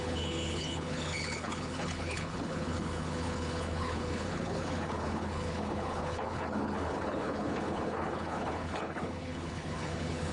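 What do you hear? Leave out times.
Heavy diesel engines of construction machinery running steadily, with a few knocks.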